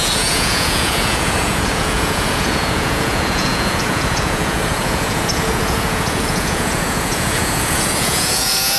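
Small electric motor and propeller of a Volantex Mini Trainstar micro RC airplane in flight: a thin high whine that fades as it flies off, then grows louder near the end as it passes close, its pitch dropping.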